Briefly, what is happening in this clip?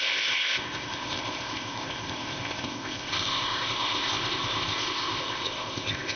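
Lamb, onions and spices frying in oil in a pot, a steady sizzle with the clicks and scrapes of a wooden spoon stirring against the pot.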